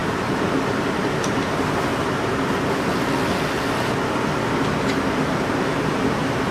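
Shoe-repair sole stitching machine running steadily with a constant mechanical hum as a new sole is sewn onto a shoe, with a few faint ticks.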